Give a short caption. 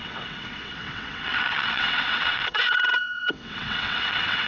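CB receiver static hissing from a Johnson Messenger 130A base set's speaker.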